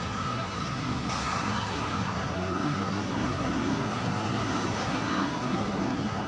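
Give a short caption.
Bus running on the road, its engine and road noise steady.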